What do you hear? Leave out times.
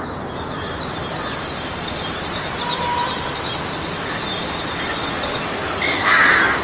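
Birds calling and chirping now and then over a steady outdoor background hiss.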